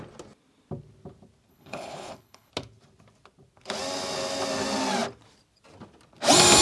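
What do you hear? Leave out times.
Cordless drill-driver running in two short bursts on screws.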